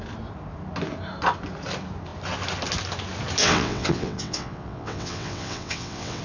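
Trash being rummaged through in a dumpster: scattered rustles and light knocks of plastic bags and cardboard, with one louder crinkling rustle about halfway through.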